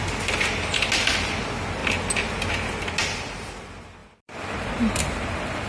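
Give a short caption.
Scattered small clicks and taps from handling test leads and clips and pressing oscilloscope front-panel controls, over a steady background hiss with a faint mains hum.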